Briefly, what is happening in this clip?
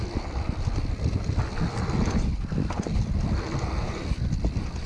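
Wind buffeting the microphone of a camera on a mountain bike descending fast, mixed with the tyres rolling over a dry dirt trail: a loud, steady rush that dips briefly a few times.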